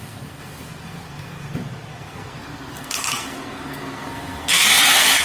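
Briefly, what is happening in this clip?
Joko Energy H-303 oxy-hydrogen generator running just after being switched on: a low steady hum.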